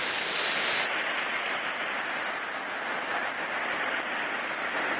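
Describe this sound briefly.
Crushed-rock railroad ballast rushing and rattling as a hydraulic ballast plow blade under a rolling railcar drags through it and spreads it along the track. The sound is a steady, even rush of stones with no distinct knocks.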